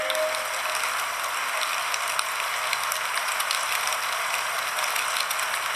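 Rain falling in a steady patter with scattered individual drop ticks.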